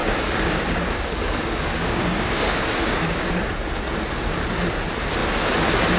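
Steady rush of heavy rain on a moving car and of its tyres spraying through water on the wet road, heard from inside the car.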